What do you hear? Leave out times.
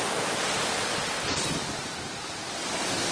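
Heavy storm surf breaking on a pebble beach: a continuous loud rush of crashing waves, with wind buffeting the microphone.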